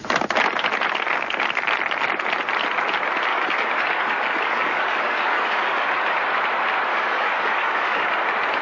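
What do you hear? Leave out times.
A cinema audience applauding as the film ends.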